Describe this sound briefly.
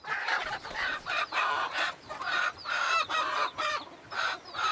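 Chickens clucking and squawking.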